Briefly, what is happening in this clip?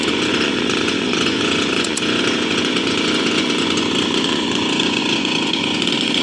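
Two-stroke chainsaw running steadily while felling sengon trees.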